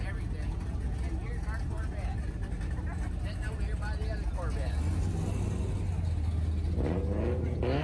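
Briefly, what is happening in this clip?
People talking over the steady low rumble of car engines running.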